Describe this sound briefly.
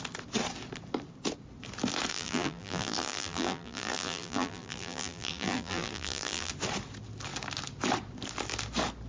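Hands squishing and pressing a thick, dense clay slime, making irregular crackling bubble pops as air pockets burst.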